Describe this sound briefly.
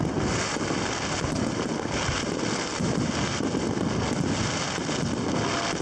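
Aerial fireworks bursting, with a dense, continuous crackle of many small rapid pops from glittering crackle stars.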